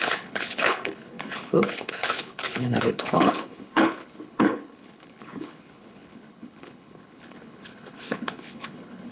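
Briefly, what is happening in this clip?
A large gilt-edged Oracle de Kuan Yin oracle card deck being shuffled by hand, in quick runs of card flicks and slaps.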